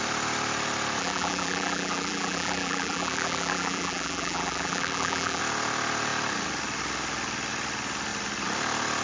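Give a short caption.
LEGO V-twin vacuum engine running continuously over a steady airy hiss.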